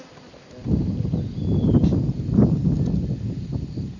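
An insect buzzing loudly, starting about a second in and fading near the end.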